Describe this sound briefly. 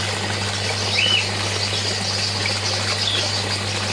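Steady hiss of moving water over a low steady hum.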